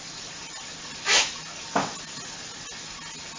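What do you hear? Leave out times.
Kitchen tap running steadily into the sink, with dishes or utensils clattering a few times.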